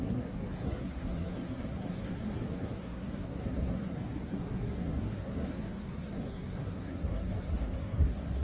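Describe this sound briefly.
Choppy sea surf washing and breaking along a seawall in a steady continuous rush, with wind buffeting the microphone and adding a low rumble.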